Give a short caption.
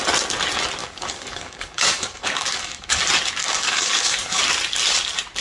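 Plastic zip-top bag of chicken, oil and seasoning crinkling and squishing as it is squeezed and kneaded by hand to coat the meat.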